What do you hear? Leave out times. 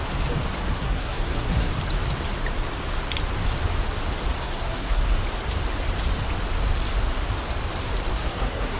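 Steady rain: an even hiss with scattered sharp drop ticks and a low rumble that swells a few times.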